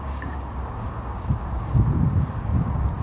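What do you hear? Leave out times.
Crackling and rustling of plant stems, leaves and soil being handled as annual flowers are pulled up by hand from a bed.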